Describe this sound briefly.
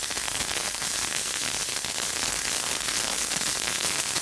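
Blaupunkt ACR 3250 car radio tuned to a weak, distant FM station on 96.5 MHz, giving a steady hiss of static with no programme audible: the station is in blank, sending dead air. A faint steady whistle sits in the hiss.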